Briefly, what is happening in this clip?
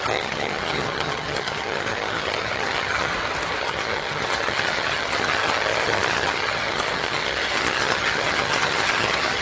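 Lionel O-gauge model train rolling past close by on three-rail tinplate track: a steady metallic rolling sound of wheels and motor with fine clicking at the rail joints.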